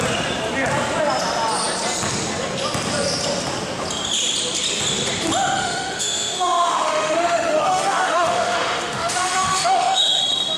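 A basketball being dribbled on an indoor court, bouncing repeatedly, under the shouting and calling of players and spectators in the gym.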